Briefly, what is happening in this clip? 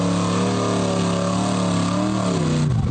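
Lifted Ford Ranger club cab's engine running at high revs as it pushes through a mud bog.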